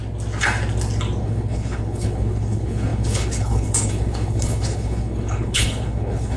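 Wet eating sounds: scattered soft smacks and slurps as sauce-drenched corn on the cob is sucked and chewed, over a steady low hum.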